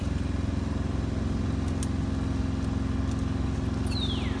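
Steady low engine hum, like a motor vehicle running nearby. Near the end comes one short high squeal that falls steeply in pitch.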